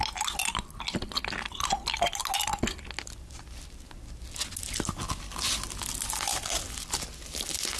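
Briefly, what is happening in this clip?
Close-miked ASMR eating of candies: a person biting and chewing, with repeated crisp crunches.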